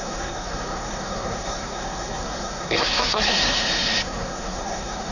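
Steady hum of a Bell 505 helicopter's Safran Arrius turboshaft engine and rotor, heard inside the cockpit in cruise. About three seconds in, a louder rush of noise cuts in for just over a second and stops abruptly.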